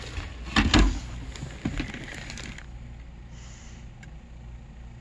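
A wooden board knocking and scraping as it is lifted off the top of a rabbit burrow, with a loud thump about half a second in and a smaller knock a second later.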